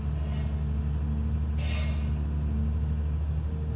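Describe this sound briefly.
Diesel engine of an XCMG XE215C crawler excavator running under load as the machine climbs onto a lowbed trailer.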